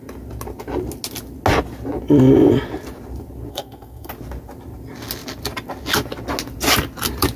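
Fingers picking and tapping at the edge of a cardboard box to open it, giving scattered sharp clicks and scrapes. There is one loud click about one and a half seconds in, and a quicker run of clicks over the last few seconds.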